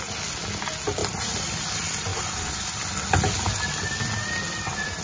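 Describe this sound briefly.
Large prawns frying in butter, oil and garlic in a pan, a steady sizzle.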